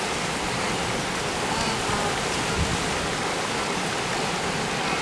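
Steady rush and splashing of water from a herd of wildebeest wading across a river.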